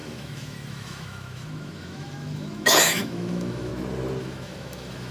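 A motor vehicle engine running nearby, its pitch shifting up and down and growing a little louder in the second half. About two and a half seconds in there is one short, loud burst of noise.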